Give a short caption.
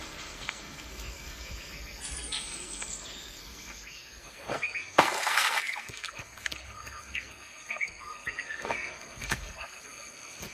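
Forest ambience of assorted bird chirps and calls.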